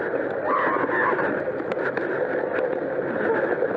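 Steady rolling noise of a Super73 S2 e-bike's fat tyres over pavers and wooden boardwalk, mixed with wind on the microphone. The bike is being pedalled with its motor switched off, so there is no motor whine.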